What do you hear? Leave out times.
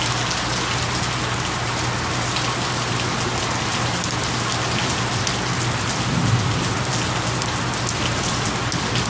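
Steady rain falling, with many individual raindrops ticking sharply close by, over a faint low steady hum.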